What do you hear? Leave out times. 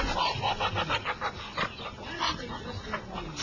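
Muscovy duck making a run of short, soft breathy sounds, irregularly spaced.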